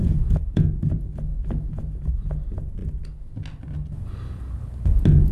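Light, irregular ticks and taps of a screwdriver spinning a small mounting screw into a nut held by a finger, securing a micro switch in a plastic foot-pedal housing. A low hum runs underneath and grows louder about four and a half seconds in.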